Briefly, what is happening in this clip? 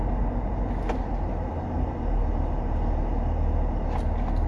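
Steady low rumble of a car's engine and road noise heard from inside the cabin, with two faint clicks.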